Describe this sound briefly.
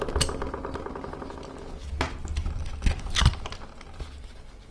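Carving knife cutting and scraping hard black locust wood in short strokes, with small clicks and snaps as chips come away.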